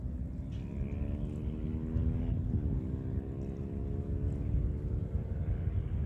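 An engine running with a steady droning hum; its pitch dips and resets about two and a half seconds in. Wind rumbles on the microphone underneath, with a brief louder thump near the end.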